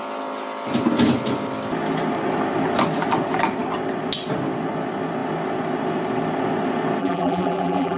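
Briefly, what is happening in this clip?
Kitchen handling of abalone: scattered clicks and knocks of shells and utensils over a steady hum.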